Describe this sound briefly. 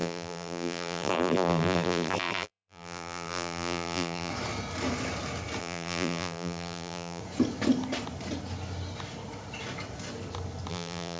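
Upholstery tools at work on a wooden chair frame and its new seat cover: clusters of sharp clicks and knocks.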